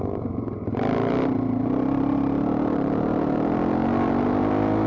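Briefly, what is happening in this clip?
Pit bike's single-cylinder four-stroke engine running under way off-road.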